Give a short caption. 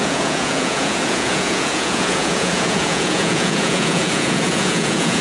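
Several Märklin H0 model trains running at once on a large layout: a steady, even whirring rush of their small electric motors and metal wheels on the track.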